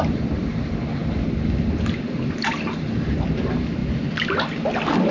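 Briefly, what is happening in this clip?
Sea water lapping and slapping against a small boat's hull in irregular small splashes and drips, over a steady low hum.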